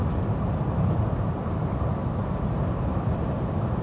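Steady cabin noise of a Mercedes-Benz GLA 250e plug-in hybrid cruising at about 120 km/h on electric power alone, with its petrol engine off. It is the rush of air around the body, tyres on a wet road and rain drops on the windscreen, at about 62 dB inside the cabin.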